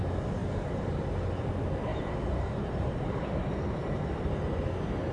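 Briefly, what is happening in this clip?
Steady low rumble of a large container ship under way close by.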